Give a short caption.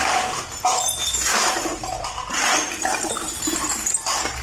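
Several shovels scraping across a concrete floor and knocking through a pile of soil, glass jars, bottles and cans as it is mixed by hand. There are repeated irregular scrapes and clinks.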